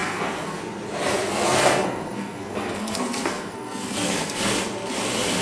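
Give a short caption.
JUKI single-needle industrial sewing machine stitching in short runs, starting and stopping several times as the fabric is guided under the needle.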